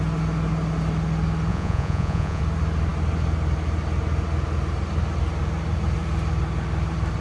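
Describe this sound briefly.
Cummins 5.9L diesel engine of a Freightliner MB-55 trolley idling steadily.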